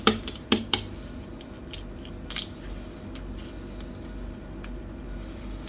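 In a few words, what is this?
eggshell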